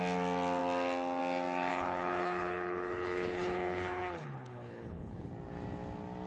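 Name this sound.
RC airplane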